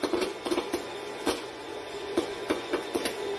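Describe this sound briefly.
Popcorn popping in a popcorn machine: many quick, irregular pops over the steady hum of its motor.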